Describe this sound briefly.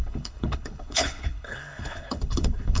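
Metal roller being rolled back and forth over asphalt-based sound deadener on a vehicle's sheet-metal roof, pressing it into the seam between two sheets.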